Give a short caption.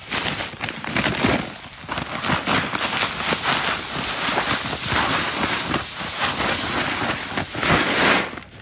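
Shelled corn pouring out of a feed sack onto snow: a few bursts as the sack is tipped and shaken.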